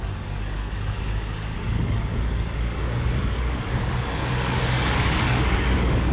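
A box truck passing close by on the street: its engine hums steadily while the noise of the passing vehicle swells, loudest about four and a half to five and a half seconds in.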